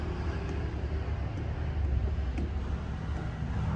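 Steady low rumble of distant road traffic, with one faint click about two-thirds of the way through.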